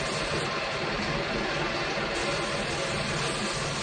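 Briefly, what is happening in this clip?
Steady hum of a running machine, even in level throughout, with faint steady tones and no knocks or hammering.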